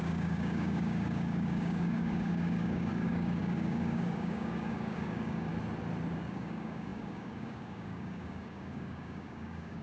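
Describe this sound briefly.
A train at the station giving a steady low engine hum.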